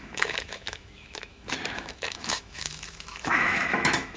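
Packaging crinkling and rustling as a new little-end needle roller bearing is unwrapped and handled, with small clicks throughout and a louder rustle about three and a half seconds in.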